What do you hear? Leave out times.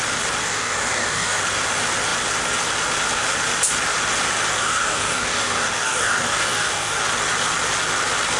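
Homemade Van de Graaff generator running steadily: a small salvaged ice-machine motor (3050 RPM, 1/70 hp) driving the rubber belt over Teflon and aluminium rollers, a steady mechanical hum and whir.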